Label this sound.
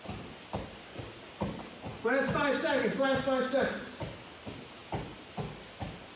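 footsteps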